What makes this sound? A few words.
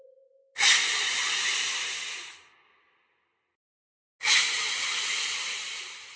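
hiss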